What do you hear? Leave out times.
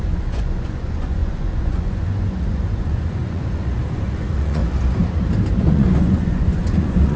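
A bus running on the road.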